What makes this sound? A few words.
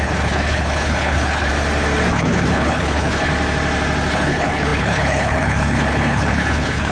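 tractor engine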